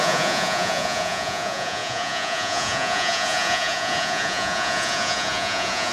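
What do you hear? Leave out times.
LNER A4 steam locomotive 4464 Bittern at the head of a train of coaches, giving off a steady hiss of steam.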